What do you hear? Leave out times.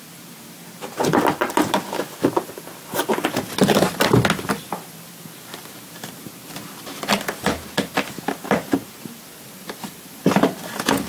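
Soft scratching, clicking and scuffling on stair carpet in three bursts, with a few dull thumps: a cat pouncing, clawing and batting at its small prey.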